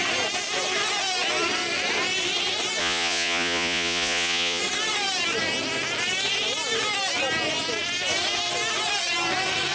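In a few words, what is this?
model aircraft engine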